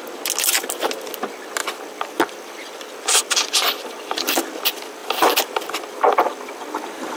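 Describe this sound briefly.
A woman sniffling quietly while crying: a handful of short, irregular sniffs.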